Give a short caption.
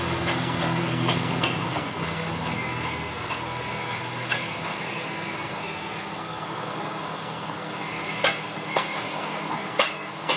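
Pneumatic spray gun hissing in repeated bursts as finish is sprayed onto wood.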